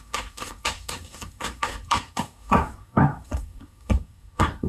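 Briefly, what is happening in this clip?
A tarot deck being shuffled by hand.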